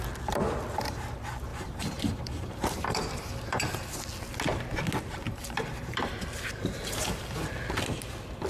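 Irregular metal clicks and knocks of pliers working the clamp on an upper radiator hose, with gloved hands twisting and pulling the rubber hose to free it from the radiator neck.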